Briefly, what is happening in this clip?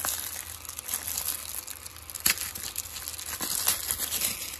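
Plastic shrink-wrap being torn and peeled off a 4K Blu-ray case by hand, a continuous crinkling with sharp crackles and snaps here and there.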